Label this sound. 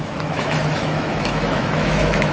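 traffic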